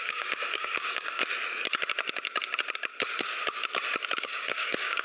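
Concert audience applauding: many hands clapping irregularly in a dense, steady patter.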